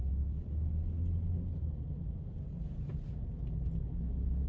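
Steady low rumble of a taxi van driving, road and engine noise heard from inside its passenger cabin.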